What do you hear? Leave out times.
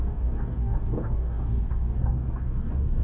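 Moving shuttle bus heard from inside the cabin: a steady low drone of engine and road, with light clicking rattles from the cabin fittings.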